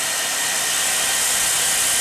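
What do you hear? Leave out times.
Rotary polisher spinning a denim pad at about speed 3 or 4 while a masking-tape core is pressed against the pad to scrub out old compound: a steady, loud, high whir with a hissing scrape.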